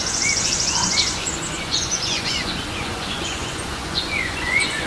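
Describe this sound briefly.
Recorded forest soundscape from a relaxation app: many birds chirping and singing over a steady background hiss of woodland ambience.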